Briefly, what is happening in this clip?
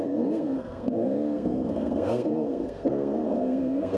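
KTM two-stroke enduro dirt bike engine revving up and down continually under load, its pitch rising and falling with every throttle change, with occasional clattering knocks from the bike over rough ground.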